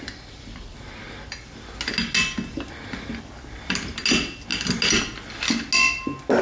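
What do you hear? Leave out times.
Steel bar clinking and knocking against a harmonic balancer puller as its screw is turned to draw the flywheel off an air compressor pump's crankshaft.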